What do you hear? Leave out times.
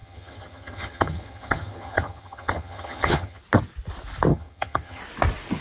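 Ground blind stakes being hammered into the dirt.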